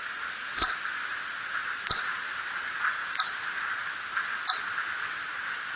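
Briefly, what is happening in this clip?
Red bat (Myotis rufoniger) echolocation calls.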